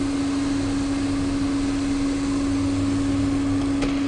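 A steady single-tone electrical hum over a faint hiss, with a small click about four seconds in.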